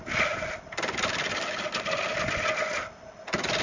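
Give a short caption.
Wood lathe turning a log while a hand-held gouge cuts into it, shavings tearing off in a loud rough rasp over the lathe's steady hum.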